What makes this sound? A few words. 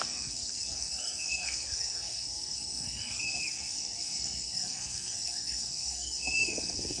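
insects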